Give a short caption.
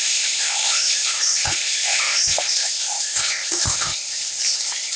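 Rural outdoor ambience.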